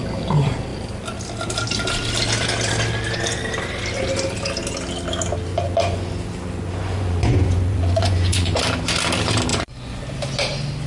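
Liquid being poured into a glass or small container, the pitch rising as it fills, followed by a few light clicks and knocks.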